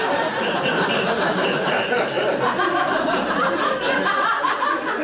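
Audience laughter: many people laughing together, loud and sustained, easing off near the end.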